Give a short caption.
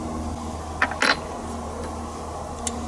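Short clicks and clinks as muzzleloader reloading gear is handled at a shooting bench.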